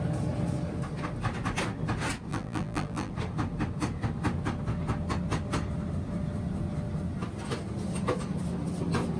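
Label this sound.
steel blocks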